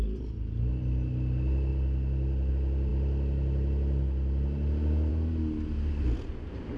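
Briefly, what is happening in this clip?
Acura NSX's twin-turbo V6 running through a PRIDE valved exhaust with catted downpipes, cruising with a steady exhaust note and a few short blips of throttle.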